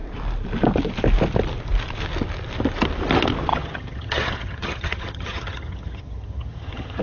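Irregular crinkling and rustling of a clear plastic bag being handled.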